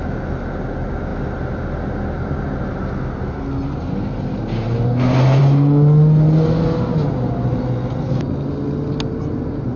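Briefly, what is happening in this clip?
Car driving, heard from inside the cabin.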